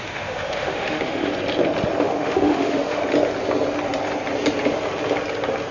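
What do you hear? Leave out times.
Hattons OO gauge P class model locomotive and its coaches running on the track: a steady rolling rattle of wheels on rails.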